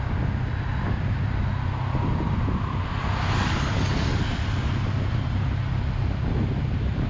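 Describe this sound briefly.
Riding in a motorcycle-drawn tuk-tuk: the motorcycle's engine runs steadily under road and wind noise.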